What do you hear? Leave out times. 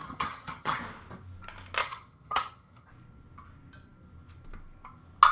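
Trading-card box and its packaging handled and opened by hand: cardboard and wrappers crinkling and tearing in short stretches, among many sharp clicks and taps as packaging and card cases are set down.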